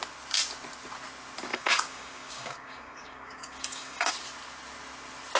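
Sparse clicks and knocks of metal parts being handled on a workbench as a small turbocharger is taken apart by hand. Its compressor housing is lifted off and pliers are used and put down. The loudest knock comes about one and a half seconds in.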